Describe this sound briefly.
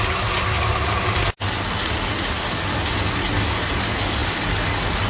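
A stir-fry of chicken, tomato and onion being stirred in a small saucepan over a lit gas burner. There is a steady low hum, with a few sharp knocks of the utensil against the pan.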